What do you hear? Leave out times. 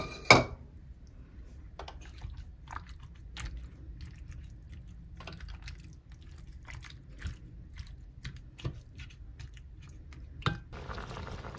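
Home-kitchen cooking sounds.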